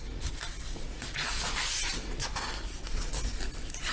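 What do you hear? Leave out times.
Pages of a large illustrated art book being turned and smoothed by hand: repeated paper swishes and rustles, with small taps and clicks between them.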